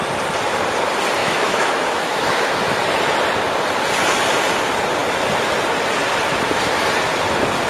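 Gentle surf: small sea waves washing steadily onto a sandy beach, with wind rumbling on the microphone.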